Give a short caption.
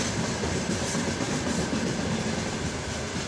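Freight train wagons rolling past at speed, a steady rumble with the wheels clattering over the rail joints.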